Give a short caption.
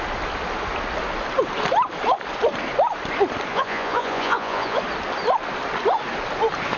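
Shallow river running over rocks: a steady wash of flowing water.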